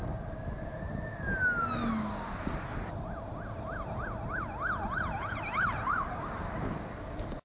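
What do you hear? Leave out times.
Police sirens on sheriff's patrol vehicles, switching between a slow rising-and-falling wail and a fast warbling yelp, heard over steady wind and road noise.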